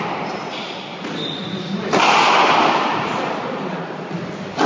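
Squash ball struck hard during a rally: two sharp cracks about two and a half seconds apart, each ringing on in the court's echo.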